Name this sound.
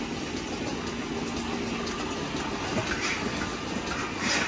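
machinery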